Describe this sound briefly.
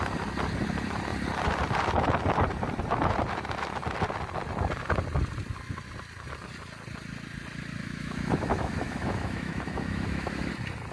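Motorcycle engine running steadily on the move, with wind and road rumble on the microphone and scattered knocks.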